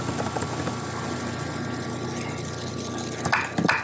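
A steady low hum with faint steady tones above it, broken near the end by two sharp clicks about half a second apart.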